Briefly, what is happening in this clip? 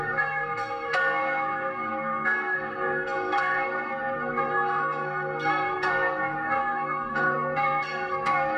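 Several swinging church bells, cast by Alexander Buchner in 1923–24, ringing together, heard up close inside the belfry.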